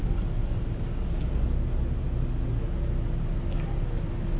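Steady low rumble of a vehicle running, with a faint steady hum that fades out about three and a half seconds in, and a few faint light clicks.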